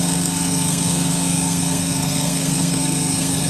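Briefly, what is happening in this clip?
SKM chiller running steadily on compressor 1: an even machine hum with a constant low drone and a faint high whine. The chiller is running with low suction pressure, which the technician puts down to a low refrigerant charge from a gas leak.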